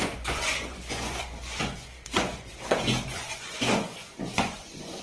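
Masons' trowels scraping and slapping wet cement mortar onto a concrete block wall during hand plastering: a dozen or so irregular rasping strokes, one or two a second.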